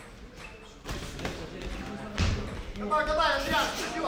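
Boxing gloves landing punches in sparring: a few sharp thuds starting about a second in, the loudest just past halfway.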